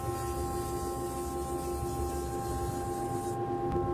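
Thickness planer running with a steady whine and hum as a batch of thin wood strips feeds through it; the high hiss drops away suddenly about three and a half seconds in.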